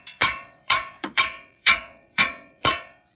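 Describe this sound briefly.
A heavy hammer striking the rust-seized front wheel hub of a Land Rover Discovery II to knock it loose.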